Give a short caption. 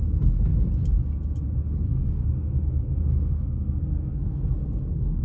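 Car driving on a city street, heard from inside the cabin: a steady low rumble of engine and tyre noise, with a few short knocks here and there.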